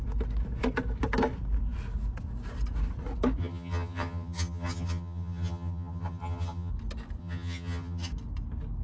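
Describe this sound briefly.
Hard plastic seat-belt trim cover being handled and fitted, with the belt webbing slid through it: a handful of sharp plastic clicks and knocks.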